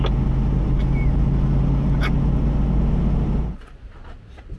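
Vehicle engine running with a steady low hum, with a couple of faint clicks, cutting off abruptly near the end.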